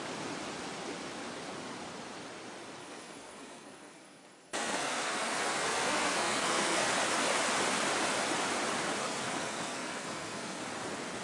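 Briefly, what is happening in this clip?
Waterfall and stream water rushing, a steady wash of noise.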